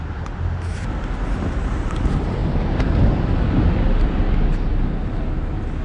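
Street traffic: a vehicle passing by, its low rumble swelling to a peak midway and then easing off.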